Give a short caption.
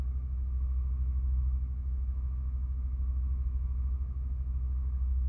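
Motor yacht's engines running steadily underway, a constant low rumble.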